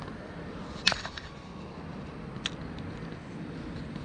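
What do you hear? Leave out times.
Wind rumbling on the camera's microphone.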